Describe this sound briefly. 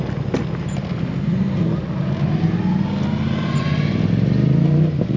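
Sport motorcycle engine running under way.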